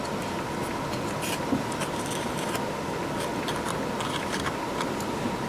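Small pointed craft scissors snipping into a die-cut paper flower piece: faint, quick snips and clicks, scattered and more frequent in the middle.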